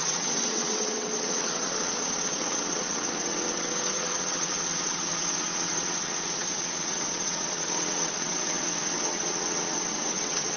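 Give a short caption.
Toyota MR2 Spyder's four-cylinder engine from inside the cabin under hard acceleration down a straight.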